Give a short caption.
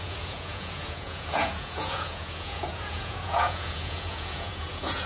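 Ghee-fried vermicelli being stirred with a slotted metal spatula in a non-stick pan: irregular clicks and scrapes of the spatula against the pan over a steady sizzle that slowly dies down as milk is worked in little by little.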